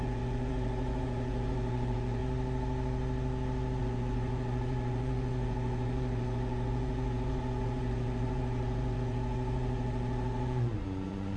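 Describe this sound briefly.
New Way Mamba side-loader garbage truck's engine running at a steady raised idle.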